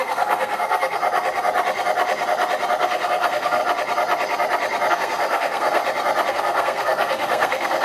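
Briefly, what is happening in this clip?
Onboard sound system of an MTH Premier O-gauge Climax geared steam locomotive model playing rapid steam chuffing as it runs.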